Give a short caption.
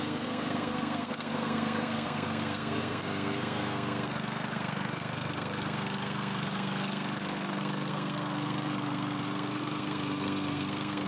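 Walk-behind rotary push mower's small gasoline engine running steadily as it mows dry, dusty grass.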